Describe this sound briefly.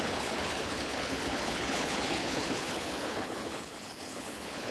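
Freight train of multilevel autorack cars rolling steadily past close by: continuous wheel and rail noise with a clickety-clack.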